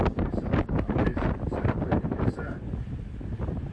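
Wind buffeting the microphone on the open deck of a moving boat, gusting unevenly, stronger in the first half and easing near the end.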